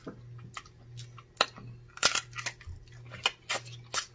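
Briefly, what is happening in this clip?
Snow crab leg shell being snapped and picked apart by hand.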